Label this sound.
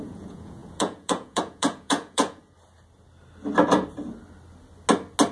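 hammer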